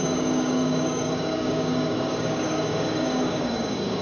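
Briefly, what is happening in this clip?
Hoist drive of a 15-ton stacker crane lifting its load carriage: a steady electric motor hum and whine.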